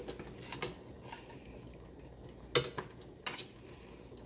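Metal ladle knocking and clinking against the side of a stainless-steel pot as the broth of beef paya is stirred: four separate knocks, the loudest just under three seconds in.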